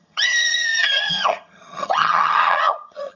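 A child's high-pitched screams: after a short silence, one long shrill scream about a second long that drops in pitch as it ends, then a second, lower and rougher scream, followed by a few short yelps.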